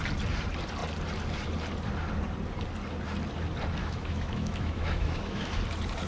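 Steady wind rumble on the microphone, with faint water washing against the jetty rocks underneath.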